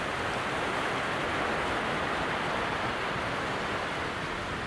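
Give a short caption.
Calm sea at very low tide.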